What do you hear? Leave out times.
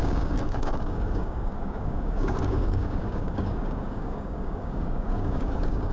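City bus driving at steady speed.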